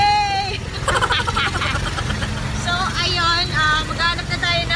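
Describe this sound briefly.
Steady low rumble of a passenger jeepney's engine heard from inside the cabin, under the women's voices.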